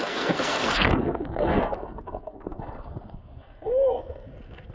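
Seawater splashing and sloshing around a GoPro as a swimmer wades into the cold sea, turning suddenly muffled about a second in. A man gives a short cry about four seconds in.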